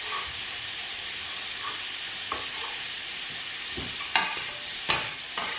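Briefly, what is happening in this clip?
Chopped pork sausage and onion sizzling steadily as they fry in a little oil in a frying pan.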